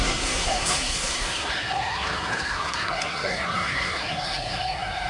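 The noisy tail of a crash dies away over the first second or so. An emergency vehicle's siren then wails up in pitch and holds high, over a low steady rumble.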